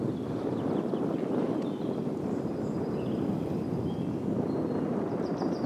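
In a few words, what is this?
bird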